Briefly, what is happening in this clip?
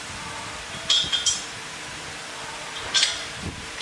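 A few sharp metal-on-metal clinks as steel snowplow mounting-kit parts knock together while they are handled.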